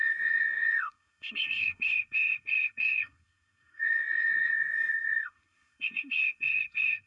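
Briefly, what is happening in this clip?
A person whistling: four long, steady held notes, with two runs of quick, short repeated notes between them.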